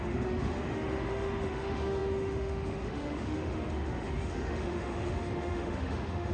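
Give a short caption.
Steady city traffic noise rising from a busy street below, a continuous rumble.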